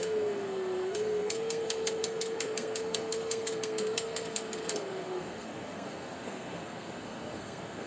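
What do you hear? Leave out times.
Small plastic toy car pushed along a hard floor by hand, giving a steady whine with rapid ticking over a rolling rasp. The whine comes in three stretches and drops in pitch as each dies away.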